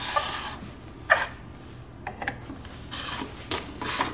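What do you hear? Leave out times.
Plastic LEGO bricks clicking and clattering as they are handled and pressed together.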